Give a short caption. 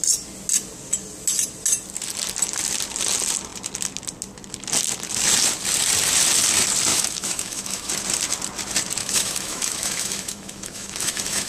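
Two forks clinking and scraping against the Ninja cooker's pot as cooked chicken is shredded, in sharp irregular strikes with a short ring.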